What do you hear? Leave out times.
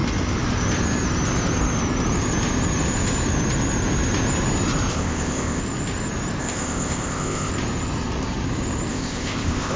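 Heavy wind rush on the microphone over the engine of a KTM RC 390, a single-cylinder sport bike cruising at a steady speed. The sound is loud and even throughout, with no gear changes or revving standing out.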